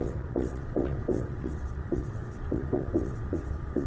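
Marker writing on a whiteboard: about a dozen short, squeaky strokes at an uneven pace as a word is written out by hand.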